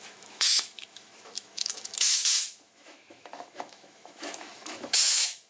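Compressed air from an air blow gun hissing in three short blasts, about half a second in, one and a half seconds in and four and a half seconds in, blown back through a coffee maker's clogged water tube to clear it; the blasts drive rusty debris out of the tube.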